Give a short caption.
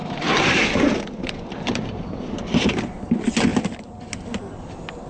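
Rummaging through boxes of stored belongings: rustling.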